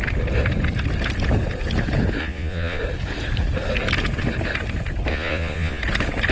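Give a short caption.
Mountain bike ridden fast down rough, muddy singletrack, recorded on a GoPro: loud wind and tyre rumble on the microphone, with constant clicks and rattles over the bumps.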